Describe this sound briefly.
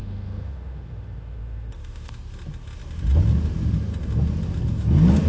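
GM 5.3-litre V8 idling with a low rumble, heard from inside the cab.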